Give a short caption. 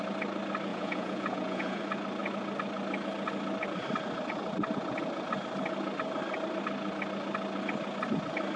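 A motor running steadily.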